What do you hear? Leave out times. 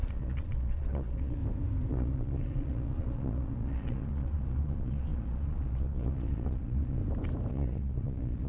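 Wind buffeting the microphone while cycling: a steady low rumble, with a few scattered clicks.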